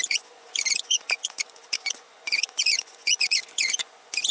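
Hair being handled close to the microphone: a run of short, irregular rustles and squeaky rubbing as a section is gathered and pulled by hand.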